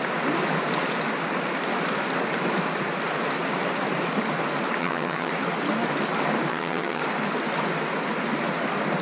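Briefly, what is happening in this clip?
Shallow, stony mountain stream flowing over rocks close by: a steady rush of running water.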